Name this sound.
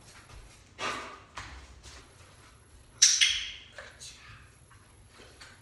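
clicks and dog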